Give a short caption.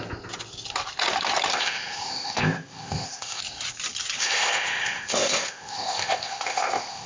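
Metal loaf tins and aluminium foil being handled: a series of sharp clanks and knocks as a clamp and the top tin come off the mould, with foil crinkling and rustling between them.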